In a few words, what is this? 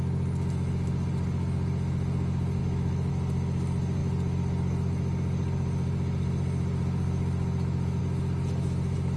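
boat engine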